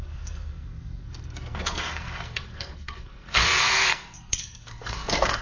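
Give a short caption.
Cordless drill-driver running in a dozen or so short bursts, backing screws out of a ceiling fan's metal housing, with small metal clinks of screws and parts between the bursts.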